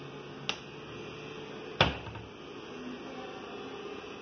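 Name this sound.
cabinet door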